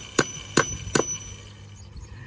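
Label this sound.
hammer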